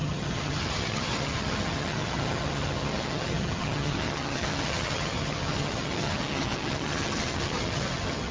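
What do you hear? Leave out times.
Rough storm surf breaking on the shore and against a seawall, with gusting wind ahead of a hurricane buffeting the microphone.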